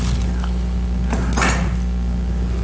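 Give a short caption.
A sheet of wax paper torn from its roll and crinkled in the hands, with a few sharp knocks and clatters on the workbench.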